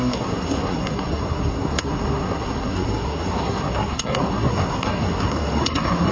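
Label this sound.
siren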